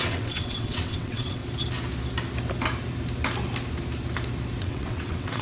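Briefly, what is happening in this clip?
Metal costume jewelry (bangles and necklaces) jingling and clinking as it is handled and taken off its hooks.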